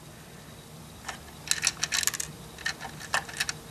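Small plastic LEGO pieces clicking and clattering against each other and the plastic bricks as they are handled into a toy truck's compartment: irregular light clicks starting about a second in, in a few clusters.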